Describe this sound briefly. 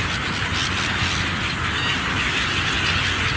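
A large flock of gulls calling all at once, a dense continuous chatter of overlapping cries, over a steady low rumble.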